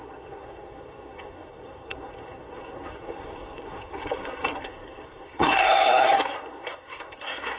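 Steady tyre and engine rumble from a car driving a dirt track, then a car horn sounds once for just under a second about five and a half seconds in, as an oncoming car appears head-on. Scattered short crackles follow near the end.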